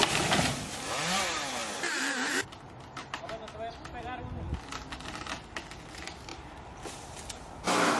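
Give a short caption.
Chainsaw revving up and down while cutting up a large tree, with engine noise underneath. The sound changes abruptly several times.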